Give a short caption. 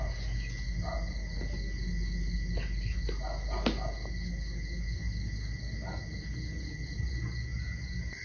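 Insects, crickets by the sound of it, chirping in a steady high-pitched chorus over a low rumble.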